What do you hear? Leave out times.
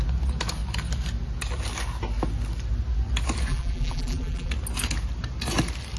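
A steel spoon clinking and scraping against a stainless steel bowl while stirring oil-coated tilapia pickle pieces, in irregular short clicks over a steady low hum.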